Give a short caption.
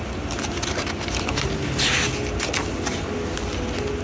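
Pages of a handmade paper journal being turned by hand: soft paper rustles and a few light flicks.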